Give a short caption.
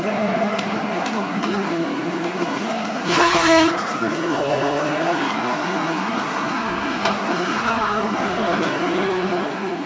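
Heavy logging machinery running: a steady diesel engine drone with a few sharp clanks.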